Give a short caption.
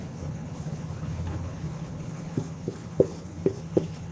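Marker pen writing on a white board: a series of short taps and strokes as the letters go down, in two spells, over a steady low hum.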